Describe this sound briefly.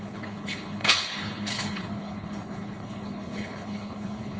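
Steady low hum of shop equipment.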